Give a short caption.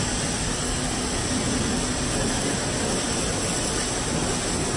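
Pressure washer spraying water over a foam-covered motorcycle: a steady hiss of the water jet.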